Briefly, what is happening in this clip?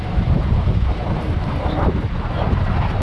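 Wind buffeting the camera's microphone while riding along: a low, uneven rumble.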